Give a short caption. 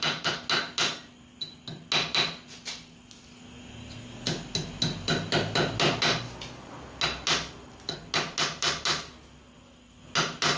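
Small hammer tapping a metal piece clamped in a steel bench vise, with bright metallic clinks.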